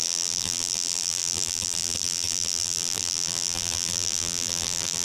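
Thinly sliced marinated beef skewers sizzling on a FireBox folding stove over a kiawe wood fire: a steady high hiss with faint scattered crackles.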